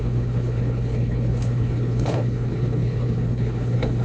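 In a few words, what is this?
sewing machine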